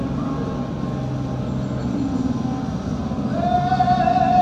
Soundscapes > Urban
Calle Francisco Morrobel. street sounds in the Dominican Republic. Luperon
This is a short recording of the street sounds in Luperon D.R
street, field-recording, street-noise, human